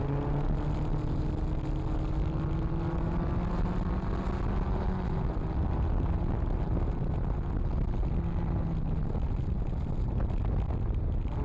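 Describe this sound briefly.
Triumph TR4A race car's four-cylinder engine under racing load, heard from the open cockpit.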